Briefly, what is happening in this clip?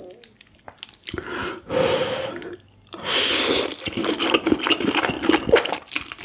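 Close-miked eating.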